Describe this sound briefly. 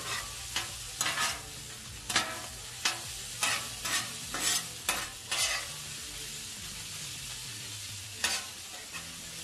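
Bacon, sausage and chorizo sizzling on a Char-Griller Flat Iron griddle while two metal spatulas scrape and clack across the griddle top, mixing the meat. There is a steady frying hiss under irregular sharp scrapes and taps that come in clusters.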